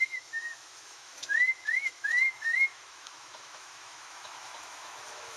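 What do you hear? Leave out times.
A person whistling to call standard poodle puppies: four short level notes.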